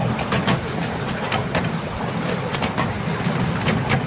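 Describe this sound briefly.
A 7¼-inch gauge miniature diesel locomotive running steadily with a low hum, heard from a carriage it is hauling, while the wheels clatter in irregular clicks over the track.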